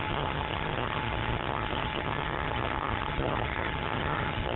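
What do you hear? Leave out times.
Footsteps crunching on dry leaf litter along a bush track, faint and irregular.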